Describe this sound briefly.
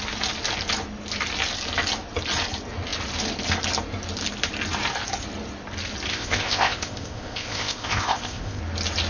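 Raw chicken mince, mixed with chopped vegetables and a little added water, squelching as it is kneaded by hand in a glass bowl: irregular wet squishes.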